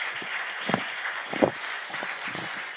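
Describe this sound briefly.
Soft knocks and handling thumps over a steady hiss of room noise.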